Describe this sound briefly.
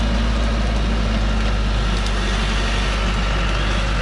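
Diesel engine of a TMT truck loaded with acacia logs running steadily under load as it crawls up a muddy slope.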